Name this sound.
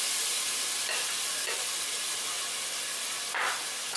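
frying food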